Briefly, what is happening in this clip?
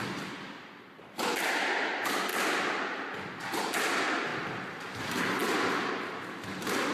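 Squash rally.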